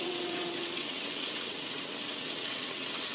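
Whole capelin frying in oil in a cast-iron pan, a steady sizzle.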